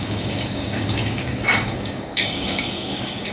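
Bay leaves frying in hot oil in a wok: a low steady sizzle with scattered small pops and crackles.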